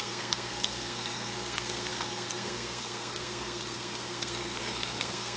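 Sliced potatoes with bacon bits and ramp bulbs frying in a pan: a steady sizzle with scattered small pops.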